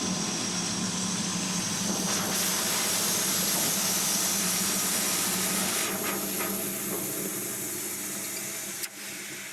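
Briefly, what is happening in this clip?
Industrial machinery running: a steady low hum under a wide hiss, starting abruptly.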